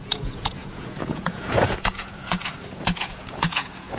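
Hand tool striking sandstone, cutting a hole in a quarry block to seat a splitting wedge: a few light taps, then from about two seconds in five sharp, evenly spaced strikes about two a second.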